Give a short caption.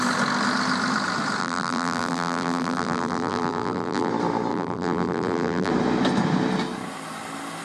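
First-generation diesel multiple unit passing under power.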